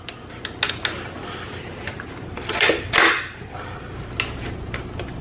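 Sharp metallic clicks from a Henry U.S. Survival AR-7 .22 rifle's safety and action being worked by hand. There are several light clicks, and the loudest comes a little after three seconds in.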